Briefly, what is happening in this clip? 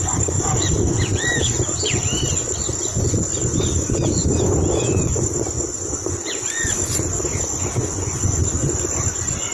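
Steady high-pitched chorus of insects, with scattered short bird chirps over an irregular low rumble.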